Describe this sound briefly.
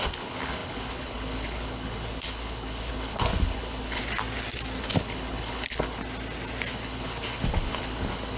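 Hands handling a small wallet and its tissue-paper stuffing: scattered sharp clicks and taps with soft rubbing and paper rustle.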